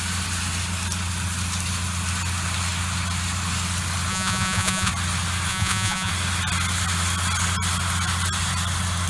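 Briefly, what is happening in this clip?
John Deere 9400 four-wheel-drive tractor's Cummins N14 six-cylinder diesel running steadily under load while pulling a wide tine harrow: a constant low drone.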